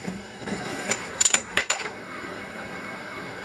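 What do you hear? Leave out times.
Metal lathe running with a steady motor hum while the cutting tool works the spinning metal part.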